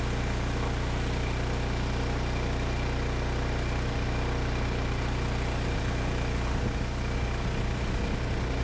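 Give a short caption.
Loncin G420 single-cylinder petrol engine running a pressure washer pump, loud and steady under load while water sprays through a rotary surface cleaner.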